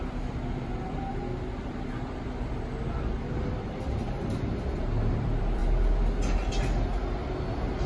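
Cabin sound of a Linkker LM312 battery-electric bus on the move: a steady low rumble of road and body noise with a faint electric-motor whine gliding upward in pitch. The rumble swells about four and a half to six and a half seconds in.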